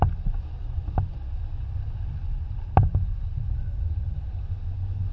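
Steady low rush of wind and water from a sailing yacht under way, with a few sharp knocks from gear on deck.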